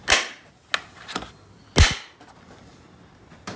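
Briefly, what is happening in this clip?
Plastic fuse box cover being fitted back on.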